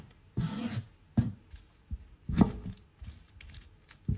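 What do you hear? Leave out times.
Garlic cloves being handled and prepared for cooking: a string of irregular short knocks and scraping noises.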